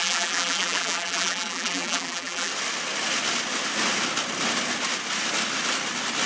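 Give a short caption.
Homemade rail draisine travelling along the track: a steady loud running noise from its small engine and its wheels rolling over the rails.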